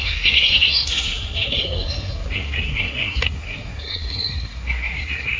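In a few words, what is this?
bird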